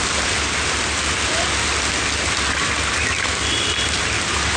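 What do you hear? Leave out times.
Steady hiss of water in a shallow muddy pond, with small splashes as hands work through the mud and water.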